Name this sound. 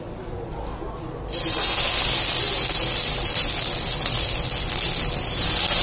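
frying food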